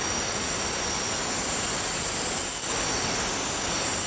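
Angle grinder with a diamond blade cutting through a patio paver: a steady high motor whine over loud, continuous grinding of the blade in the stone.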